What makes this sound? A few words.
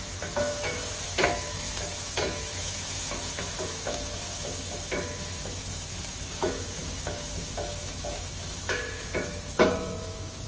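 frying garlic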